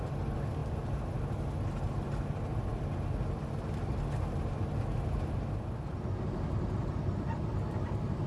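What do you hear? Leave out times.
Steady rush of wind blowing past a semi-truck's cab at highway speed, over the low drone of the truck's engine and tyres on the road.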